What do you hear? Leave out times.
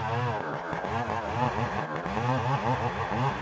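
Chainsaw with a new chain ripping lengthwise through an ironwood (ulin) log, the engine running under load, its pitch wavering up and down as it cuts.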